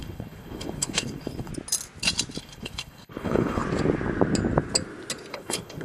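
Hand tools clinking against drum-brake return springs and steel shoe hardware as the springs are gripped and pried with pliers and a screwdriver: a run of irregular sharp metallic clicks and clinks over a low rumble of handling, broken off for an instant a little past halfway.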